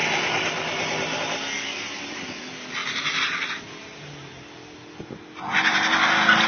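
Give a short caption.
Drag-racing cars, among them a Chrysler 300C's V8, accelerating hard away down the quarter-mile, the engine note rising through the gears and fading with distance.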